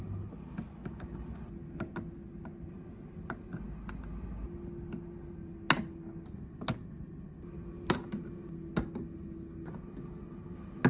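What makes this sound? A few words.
clicks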